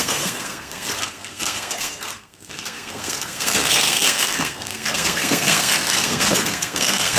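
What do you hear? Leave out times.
Wrapping paper being torn and crinkled off a gift box by small hands, a run of rustling, ripping scrapes.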